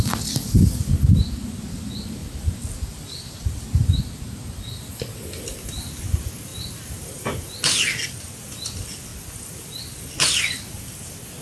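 Two faint, sharp pops of a suppressed Silverback SRS spring airsoft rifle firing, about two and a half seconds apart, each trailing off in a short falling hiss.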